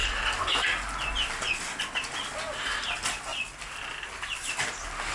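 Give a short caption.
Chickens cheeping and clucking.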